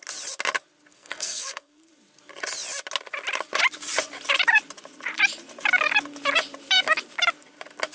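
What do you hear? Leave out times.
Irregular clicking and clattering of metal parts, screws and tools being handled and fitted while a cordless impact wrench's housing is put back together, with a few brief pauses.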